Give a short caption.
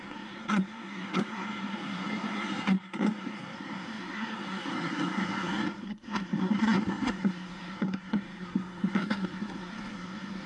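A vintage tube television's loudspeaker hissing with static: an untuned set with no antenna, its screen full of snow. The set first gives only a low, steady hum.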